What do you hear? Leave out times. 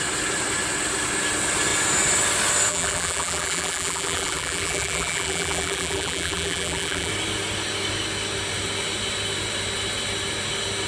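Giardina wood-finishing line (roller coater and UV-curing tunnel) running: a steady machine hum with several motor tones.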